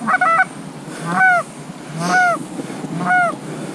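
Goose honks: a quick run of short clucking calls at the start, then single drawn-out honks about once a second.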